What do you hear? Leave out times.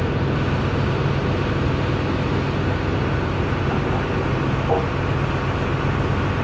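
A steady low machine hum, with a few short knocks and clinks of metal parts being handled.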